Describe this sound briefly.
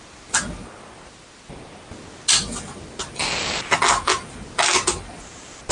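Foundation paper being torn away along the stitching of a paper-pieced quilt block.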